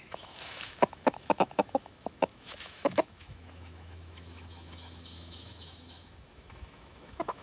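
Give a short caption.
Chickens, a rooster and a hen, giving several bursts of quick clucks and scratchy rustling while dust-bathing.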